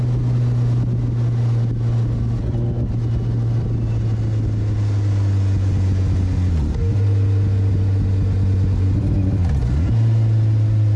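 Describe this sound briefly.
Kawasaki Ninja 1000SX inline-four engine running on its stand through an aftermarket Black Widow carbon end can, with the standard catalyst still fitted. It runs steadily and is revved several times, the pitch rising and dropping back. The low end sounds deep and throaty.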